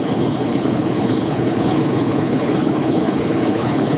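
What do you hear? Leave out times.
Boeing 747-400 airliner cabin noise on approach: a steady roar of airflow and engines.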